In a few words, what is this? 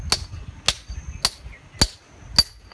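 hammer and chisel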